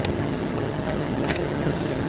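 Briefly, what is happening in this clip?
Chevy Silverado 2500 pickup engine running steadily, heard from inside the cab, with a few scattered sharp clicks over it.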